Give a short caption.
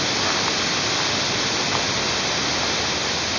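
Breeze rustling the leaves of the tree canopy, a steady even hiss with a few faint ticks.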